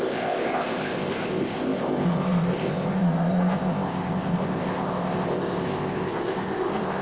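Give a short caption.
Several Pro 4 race trucks' engines running hard around a paved oval, a loud steady mix of overlapping engine notes whose pitches rise and fall as the trucks go round.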